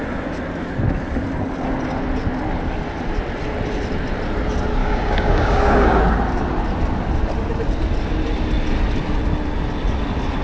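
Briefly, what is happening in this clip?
Road traffic heard from a moving bicycle.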